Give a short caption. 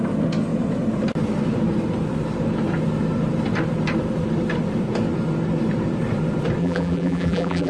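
JCB backhoe loader's diesel engine running steadily under load as the backhoe arm digs, with a few sharp knocks and clatters of the bucket against the rocky soil.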